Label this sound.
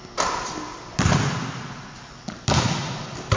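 basketball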